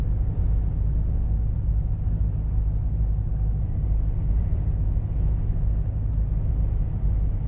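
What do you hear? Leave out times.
Volvo FH 460 truck's six-cylinder diesel engine running at a steady cruising speed, heard from inside the cab as a steady low drone mixed with road noise.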